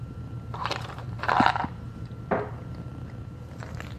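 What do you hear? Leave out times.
A few short crunching, clattering sounds.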